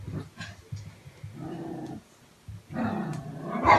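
Small dogs growling at each other in rough play, in a few short bouts, the last one the loudest.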